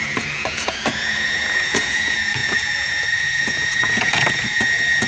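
Plastic centre-console trim clicking and knocking as it is handled and fitted, over a steady high-pitched whine; a second, higher tone glides up during the first second and then holds.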